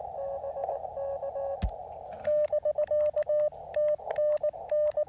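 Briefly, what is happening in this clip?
Morse code (CW) from an amateur radio transceiver, its receive audio a narrow band of hiss: first a faint incoming station beeping.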